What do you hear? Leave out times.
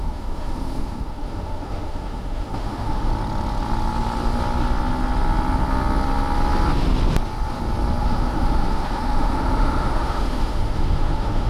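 Motorcycle engine accelerating, its note rising.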